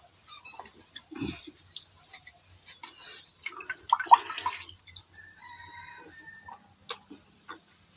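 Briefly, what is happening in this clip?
Close eating sounds of a person eating pakhala, rice soaked in water, by hand: scattered wet mouth clicks, smacks and chewing, with a few sharper clicks.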